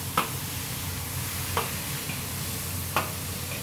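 Chopped chicken sizzling in a large iron wok as a long metal ladle stir-fries it. The ladle clanks against the wok three times, about every second and a half.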